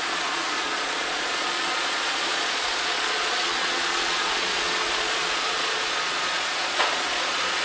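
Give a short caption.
iRobot Roomba 565 robot vacuum running: the steady whirring hiss of its vacuum motor and brushes.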